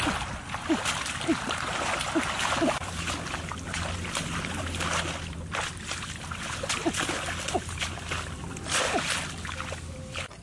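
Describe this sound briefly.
Hands splashing and sloshing through shallow muddy water and wet grass while groping for frogs, a steady wash of water noise broken by many sharp splats.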